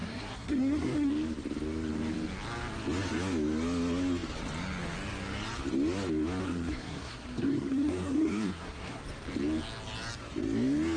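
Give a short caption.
Sherco SE300 two-stroke dirt bike engine being ridden hard, revving up and down over and over as the throttle is worked.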